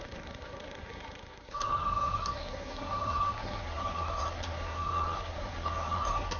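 A vehicle's reversing alarm beeps about once a second, six times, over the low, steady rumble of a running engine. The engine grows louder about one and a half seconds in, just as the beeping starts.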